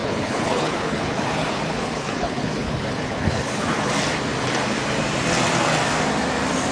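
Steady outdoor street noise: a continuous wash of road traffic with wind on the microphone, no single sound standing out.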